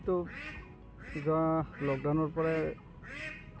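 A man's voice speaking in short phrases with brief pauses.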